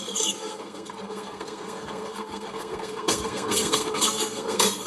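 Engine being spun over by hand crank without firing: it has not been cranked with enough force to start. A steady whirring that grows louder about three seconds in.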